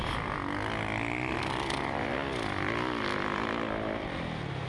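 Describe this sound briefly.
Motocross dirt bike engine revving hard through the gears, its pitch climbing and dropping over and over, with steady wind noise on the on-board microphone.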